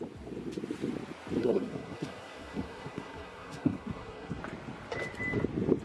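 Wind buffeting the handheld camera's microphone, with rustling and handling noise; near the end a car door is opened.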